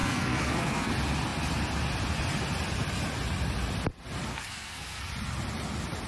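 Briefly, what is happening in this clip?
Heavy rain pouring down in a steady, dense hiss.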